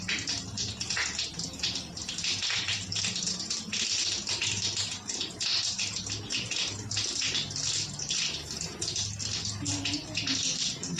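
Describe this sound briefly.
Steady rain falling: a dense, even hiss crackling with many separate drops.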